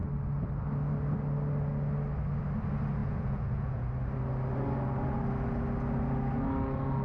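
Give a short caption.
1991 Honda Accord's four-cylinder engine running under hard load at race pace.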